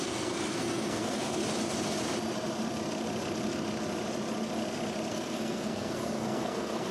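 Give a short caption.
MD 902 Explorer twin-turbine helicopter running on the ground, its main rotor turning, with a thin high turbine whine over the rotor noise.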